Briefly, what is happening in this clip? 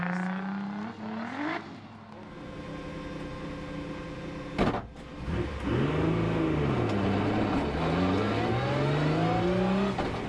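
Nissan 200SX's swapped-in VR38DETT twin-turbo V6 revving and accelerating, its pitch rising and falling again and again as it climbs and shifts through the gears.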